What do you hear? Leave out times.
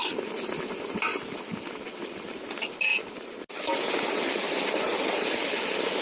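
Egg masala gravy sizzling and frying in a large aluminium pot while a metal ladle stirs and scrapes it.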